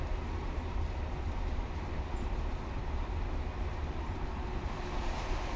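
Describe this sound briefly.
Scania K320UA bus running at a steady speed: a constant low engine drone and rolling rumble.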